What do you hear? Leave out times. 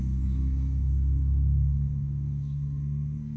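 A Honda Accord's 3.5-litre V6 with its muffler deleted, heard on the move as a low exhaust note.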